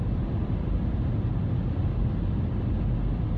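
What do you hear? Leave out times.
Steady low rumble of road and engine noise inside a car cruising on the highway.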